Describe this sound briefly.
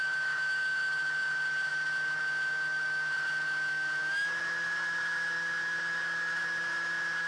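Electric motor and propeller of an FPV model aircraft, whining steadily as heard through the onboard camera.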